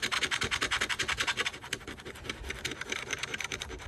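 A coin scraping the coating off a scratch-off lottery ticket in quick back-and-forth strokes, about ten a second, lighter in the second half.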